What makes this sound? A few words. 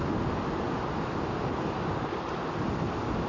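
ship ambience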